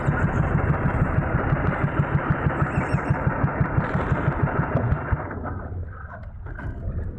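Small outrigger fishing boat's engine running, with an even low pulse; the engine sound falls off about five and a half seconds in.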